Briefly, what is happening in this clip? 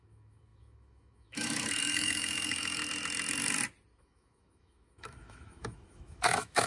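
Cordless drill driving screws into wooden gussets on a 2x4 frame.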